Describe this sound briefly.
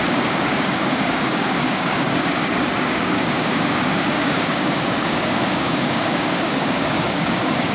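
Small waterfall pouring over rocks: a steady, even rush of falling water.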